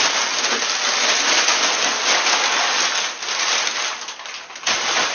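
Brown kraft packing paper crinkling and rustling as it is pulled out of a cardboard shipping box by the handful, easing briefly about four seconds in.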